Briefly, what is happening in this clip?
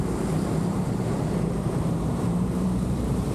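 Steady low rumble of engine and road noise from a car being driven.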